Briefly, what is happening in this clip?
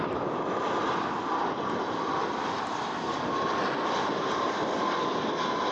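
Twin-engine jet airliners on final approach.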